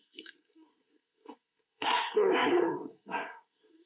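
A dog barks twice, a longer bark about two seconds in and a short one just after, over soft mouse clicks.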